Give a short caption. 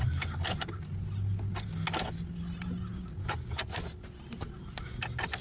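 Sharp metal clicks and clanks at irregular intervals from working a C-frame ball joint press to push out the lower ball joint of a Jeep Cherokee XJ's steering knuckle, over a low rumble that comes and goes.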